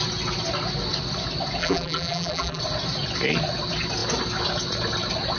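Steady rush of water jetting from the open end of a pump-fed PVC pipe and splashing onto a corrugated metal roof, the flow throttled by a half-open gate valve.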